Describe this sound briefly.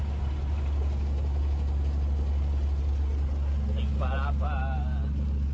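Heavy truck's diesel engine droning steadily, heard inside the cab while driving.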